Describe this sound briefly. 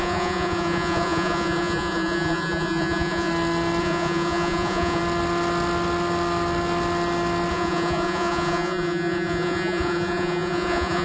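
The FPV flying wing's motor and propeller, heard from the onboard camera, running as a steady droning whine with some wind rush.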